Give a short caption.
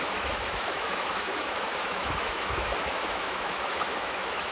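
Water rushing and splashing steadily through a breach in a beaver dam, with a few brief low rumbles of wind on the microphone.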